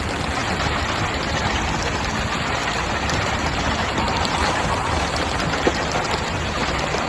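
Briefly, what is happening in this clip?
Water spray from a pole-and-line tuna boat hissing and spattering onto the sea over the low hum of the boat's engine.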